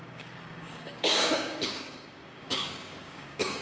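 A person coughing: one sharp cough about a second in, then two shorter coughs near the end.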